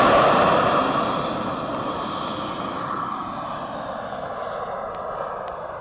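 Engine of a radio-controlled model Grumman F9F Cougar jet at full power on takeoff, a loud rushing jet noise that fades steadily as the plane climbs away, with a whine that falls in pitch over the last few seconds.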